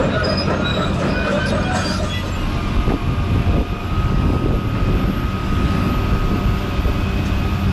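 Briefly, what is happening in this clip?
John Deere 350D LC excavator's diesel engine running under load, with a steady high hydraulic whine as the boom and bucket move.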